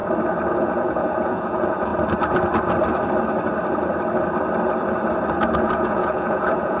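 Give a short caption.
1/8-scale live steam model of a German Class 23 locomotive running along the track: a steady, rapid mechanical clatter from its running gear and exhaust, with occasional sharp clicks.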